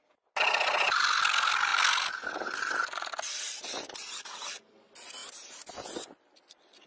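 Power drill boring into grey plastic sheet: a steady motor whine over a rasping scrape that starts suddenly about half a second in. The whine drops out around three seconds, and the scraping goes on in uneven stretches with a short break before stopping shortly after six seconds.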